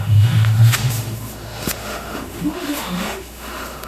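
Handling noise from a phone held in the hand as objects are moved about on a table: a low rumble in the first second, then faint knocks and clicks.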